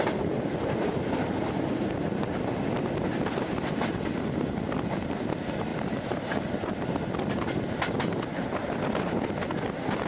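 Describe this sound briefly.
Passenger train running at speed, heard from a carriage window: a steady rumble of wheels on rail with scattered sharp clicks as the wheels pass over rail joints.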